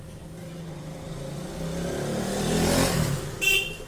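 A motor vehicle passing by, its engine hum and road noise swelling to a peak about three seconds in and then fading. A short, high-pitched beep sounds near the end.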